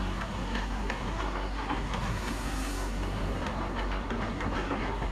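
Volvo EC55D mini excavator's diesel engine idling with a steady low hum, with scattered light knocks and a brief high hiss a little over one and a half seconds in.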